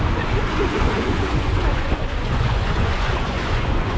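Wind buffeting the microphone as a low, fluttering rumble, over the steady wash of small waves on the shore.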